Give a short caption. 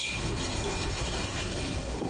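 Chicken curry gravy simmering in a frying pan over a gas burner, a steady low hiss.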